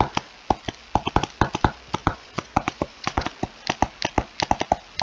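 Stylus tapping on a tablet screen while handwriting: an irregular run of short, sharp taps, several a second.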